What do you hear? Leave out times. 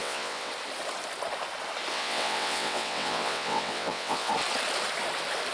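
Small waves washing onto a pebble beach.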